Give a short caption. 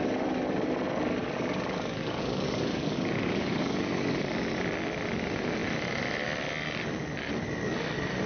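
A pack of Yamaha RX-King two-stroke single-cylinder motorcycles riding past together, their engines being revved (blayer). Many engines overlap into one loud, unbroken, rasping sound whose pitch wavers constantly.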